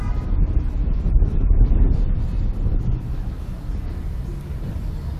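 Low, uneven rumble of wind on the microphone of a ride-mounted camera, strongest about one and a half seconds in.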